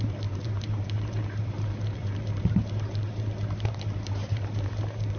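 Kitten mouthing and chewing a fuzzy toy, making many small faint clicks, over a steady low hum. There is a soft bump about two and a half seconds in.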